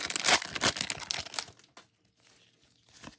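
Foil wrapper of a Bowman baseball card pack being torn open and crinkled, a dense crackling for about two seconds. A few light clicks of cards being handled follow near the end.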